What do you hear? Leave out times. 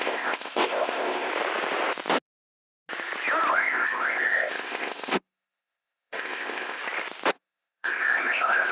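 Narrowband FM two-way radio traffic on 38.450 MHz played through an SDR receiver: six short transmissions.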